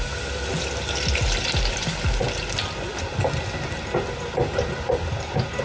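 Battered salmon sticks frying in an electric deep fryer, the hot oil sizzling with sharp pops and clicks from about two and a half to five seconds in. Just before the end the sound cuts out and a loud steady tone with hiss begins.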